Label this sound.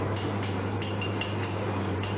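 spoon and bowl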